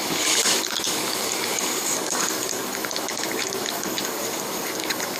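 A cat chewing dry kibble: a string of sharp little crunches, the loudest few about half a second in, then scattered, quieter crunches.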